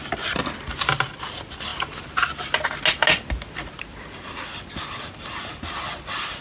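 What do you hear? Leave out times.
Lustre wax being rubbed onto the edges of a matte board journal cover: soft, intermittent rubbing and scratching.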